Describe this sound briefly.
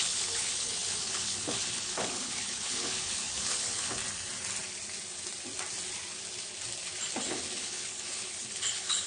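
Onions and spice powders sizzling in hot oil in a pan while being stirred together, the masala being fried.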